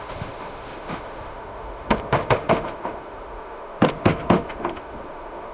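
Knuckles knocking on an old wooden door: four quick knocks, a pause of over a second, then three more, louder knocks.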